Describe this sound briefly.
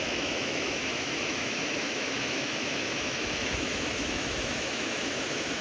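Steady rushing noise.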